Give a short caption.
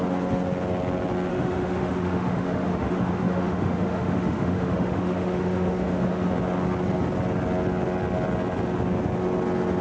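Airboat's engine and large air propeller running at speed, heard from on board: a loud, steady drone with many even tones.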